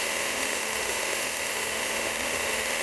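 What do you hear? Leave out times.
AC TIG welding arc burning on aluminium, a steady buzzing hum with hiss that does not break while the bead is laid.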